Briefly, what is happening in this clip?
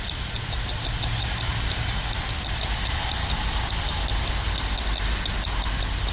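European beaver gnawing and chewing bark off willow twigs.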